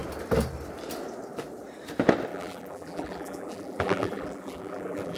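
Irregular sharp knocks and thuds, about five in all and spaced a second or two apart, with the loudest near the start and about two seconds in.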